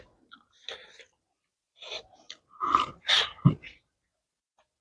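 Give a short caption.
Close-miked eating sounds: wet chewing of rice and pork with scattered lip smacks and finger-sucking clicks.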